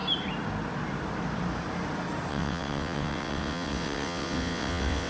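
Low, steady rumble of road vehicle engines, with a few bird chirps right at the start.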